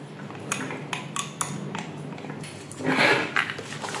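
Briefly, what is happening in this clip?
Hex screwdriver driving small screws through an RC truck's chassis plate: scattered faint clicks and ticks of the tool and hands working.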